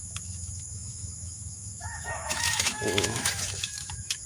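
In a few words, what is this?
rooster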